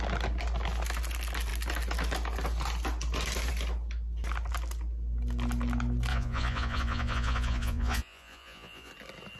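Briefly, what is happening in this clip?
Electric hand mixer running in a mixing bowl, its beaters clattering over a steady motor hum.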